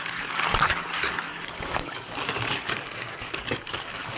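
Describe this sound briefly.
Crumpled brown kraft packing paper and newspaper crackling and rustling as they are pulled out of a cardboard box.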